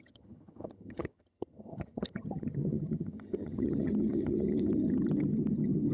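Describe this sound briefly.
Rough, choppy water sloshing and rumbling, with wind buffeting the microphone.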